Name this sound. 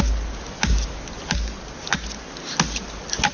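axe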